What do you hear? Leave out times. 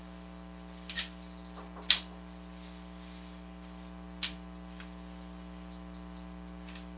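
Steady electrical mains hum from the sewer inspection camera's recording feed, with a few light clicks and ticks scattered through it.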